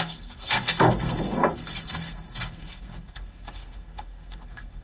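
Masking tape being pulled off the roll and torn. There are quick ripping sounds in the first two seconds, then faint rustling and light taps as the strips are pressed down.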